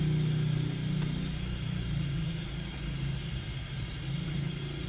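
Motorcycle engine running steadily with the bike on its center stand, turning the rear wheel and drive chain slowly, while an aerosol of chain lubricant hisses onto the chain.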